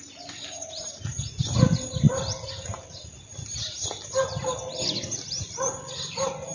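Many birds chirping and calling in quick short notes, with a few low thumps about one and a half seconds in; the sound fades out at the end.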